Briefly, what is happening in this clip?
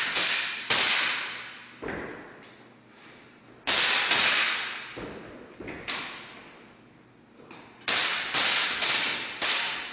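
Hand-and-a-half sword and basket-hilted broadsword clashing in quick exchanges. Each exchange is a burst of two to four sharp clashes that ring briefly, with short pauses between.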